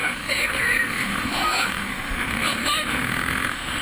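KTM dirt bike engine running steadily while the bike is ridden along a trail, heard from the rider's own bike.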